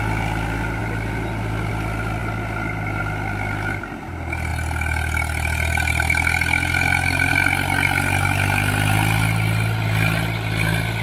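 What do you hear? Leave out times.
Eicher 380 tractor's diesel engine running under load as it drives through a flooded paddy on cage wheels, puddling the mud.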